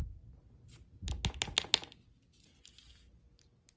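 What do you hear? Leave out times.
Handling noise from fingers on a disassembled iPod nano's bare logic board and display: faint rubbing.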